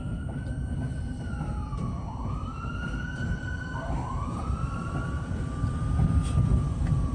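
R42 subway train running with a steady heavy rumble. Over it, a wailing tone rises and falls about three times.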